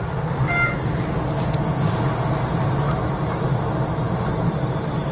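Shonan Monorail 5000-series suspended monorail car pulling away from the station, heard from inside as a steady low running rumble, with a short beep about half a second in.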